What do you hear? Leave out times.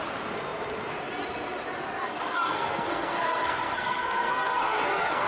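Indoor futsal play: children's shouts and calls echoing in a large sports hall, with the ball being kicked and bouncing on the wooden floor.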